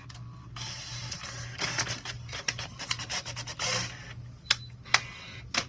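All-in-one inkjet printer printing a page: a busy stretch of whirring and rattling as the paper feeds and the print head shuttles, followed near the end by a few sharp clicks.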